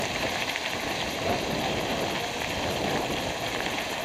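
Mountain bikes riding on a dirt forest track: a steady rush of tyre and riding noise with a light crackle of grit under the wheels.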